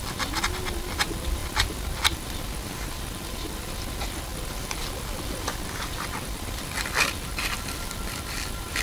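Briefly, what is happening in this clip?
Emery paper rubbed by hand on a small electric motor's drive shaft, scratching and clicking faintly, over a steady low machine hum.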